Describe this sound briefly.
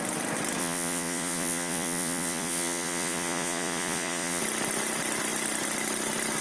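Engine of a 40% scale Yak-54 RC model plane idling on the ground, steady.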